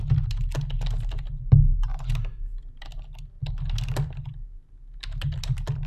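Typing on a computer keyboard: quick runs of key clicks, with a brief pause a little past halfway, over a low steady hum.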